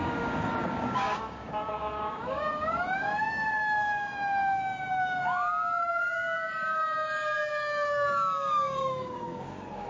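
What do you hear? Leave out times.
Emergency vehicle sirens on responding fire-rescue apparatus.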